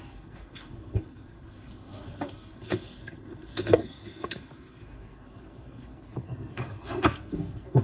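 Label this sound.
running water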